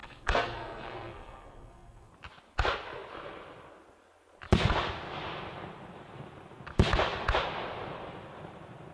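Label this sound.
fireworks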